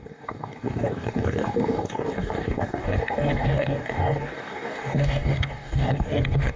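Water splashing and gurgling, busy and continuous, with many short sharp knocks and splashes throughout.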